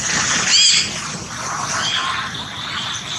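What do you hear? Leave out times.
Baby macaque giving two short, high-pitched cries.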